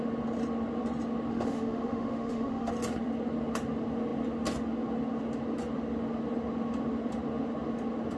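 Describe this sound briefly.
Welding on steel boat-trailer skid brackets.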